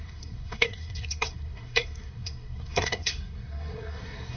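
About six separate faint clicks over a low steady hum as a Rigel SafeTest 50 electrical safety analyzer switches mains power onto the equipment under test for a chassis leakage test, with a faint rising tone shortly before the end.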